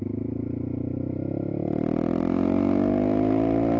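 Geon Dakar GNS300 enduro motorcycle engine accelerating, its pitch climbing steadily for about two seconds, then dropping sharply near the end.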